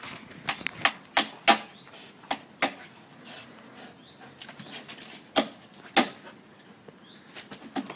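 A Belgian Malinois jumping up against a tree trunk and snatching at a cord hanging from the branches. About ten short, sharp clacks and rustles come in irregular clusters.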